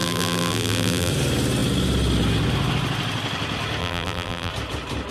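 A 186FA single-cylinder diesel engine, burning power steering fluid as fuel, runs steadily, then from about half a second in slows down. Its beat falls into separate, ever slower chuffs as it winds down to a stop near the end.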